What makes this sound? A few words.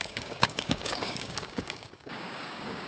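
footsteps, stream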